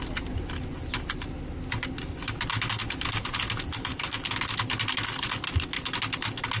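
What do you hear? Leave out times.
Fast typing on a computer keyboard: a quick, steady stream of key clicks broken by a few short pauses.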